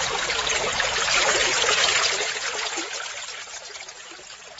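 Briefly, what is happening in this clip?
Shallow stream running over pebbles.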